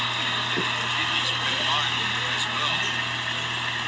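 NBA game broadcast audio: a steady wash of arena background noise with faint play-by-play commentary, over a constant low hum.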